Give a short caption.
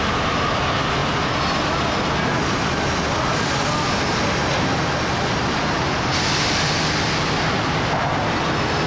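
Loud, steady din of sawmill machinery running, chain transfer decks and conveyors among it, with a constant low hum underneath.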